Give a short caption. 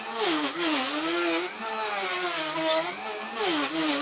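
Bosch POF 1200 AE plunge router running while it cuts across a wooden panel, flattening the surface. Its motor whine keeps sagging and recovering in pitch as the cutter takes load.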